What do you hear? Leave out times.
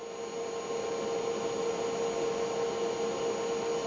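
TIG welding arc burning steadily while the torch is walked around a machined steel sprocket, fusing it to an axle.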